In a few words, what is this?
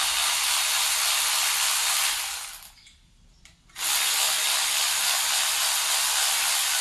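power ratchet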